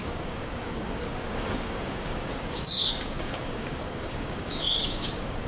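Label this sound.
bird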